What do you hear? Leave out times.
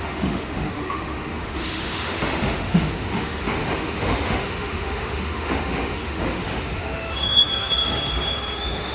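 Electric train running along the track.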